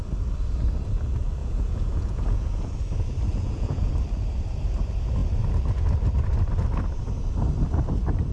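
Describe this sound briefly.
Gas camping stove burning under a lidded cook pot, a steady low roar mixed with storm wind on the tent, with a few sharp clicks and rustles along the way.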